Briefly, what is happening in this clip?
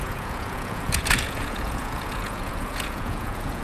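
Wind rumbling on the microphone and street noise while riding a bicycle.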